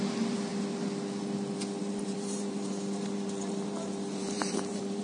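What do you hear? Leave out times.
A steady electrical machine hum.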